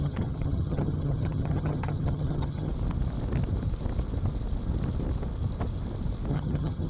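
Wind buffeting the microphone of a bicycle-mounted camera at about 45 km/h, with steady road rumble and irregular rattling knocks as the bike runs over the rough road surface.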